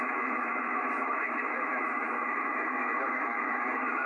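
Icom IC-756PROII HF transceiver receiving single-sideband on the 40-metre band: a steady hiss of band noise and static from its speaker, sounding thin like a telephone line, with no station clearly coming through.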